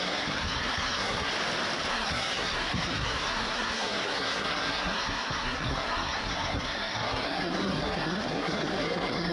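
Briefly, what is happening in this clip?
Surf washing over a kelp-covered rocky reef, a steady rushing noise, with wind buffeting the microphone.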